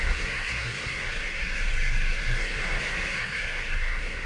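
Road noise from riding a Kymco Like 125 scooter on a wet street in the rain: a steady hiss over a low rumble.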